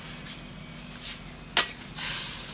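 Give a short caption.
Wooden spatula knocking and scraping against a steel wok as a pork, chilli and basil stir-fry is tossed.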